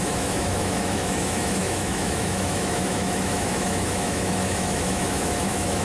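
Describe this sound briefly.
Steady drone of running machinery, with a low motor hum and a steady mid-pitched tone over it.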